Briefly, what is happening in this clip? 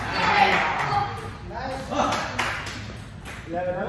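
Table tennis ball clicking sharply off the rubber paddles and the tabletop as it is hit back and forth, in short quick strings of strikes. Voices talk through the later part.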